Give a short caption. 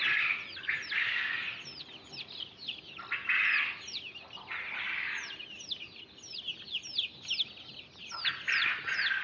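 A brood of young chicks peeping continuously, many short high chirps that slide downward in pitch and overlap one another.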